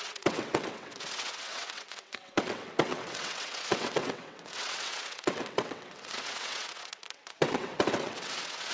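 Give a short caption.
Fireworks display firing in a continuous barrage.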